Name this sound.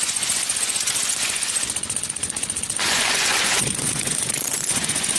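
coins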